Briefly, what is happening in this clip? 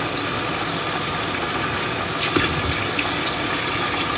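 Kitchen tap running steadily into the sink while potatoes are peeled by hand.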